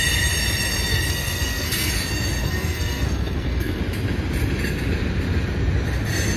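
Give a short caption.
Freight train's covered hopper cars rolling past, a steady low rumble of wheels on rail.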